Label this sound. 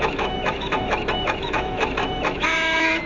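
laser cutter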